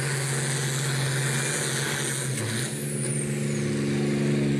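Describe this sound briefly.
Pro Farm pulling tractors' diesel engines running hard and steady under full load while pulling the weight sled: first an International.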